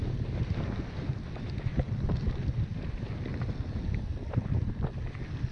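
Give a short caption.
Wind buffeting a GoPro action camera's microphone on a mountain bike ridden fast downhill, a steady low rumble, mixed with the tyres rolling over a grass and chalk track and frequent small rattles and knocks from the bike over bumps.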